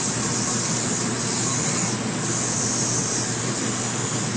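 Yo-yo spinning on its string during a string trick, a steady high hiss that dips briefly about two seconds in and fades near the end.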